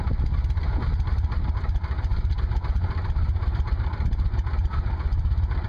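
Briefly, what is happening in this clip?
Aeronca Champ's 90 hp Continental four-cylinder engine running steadily at low, idle-to-taxi power, heard from inside the cockpit.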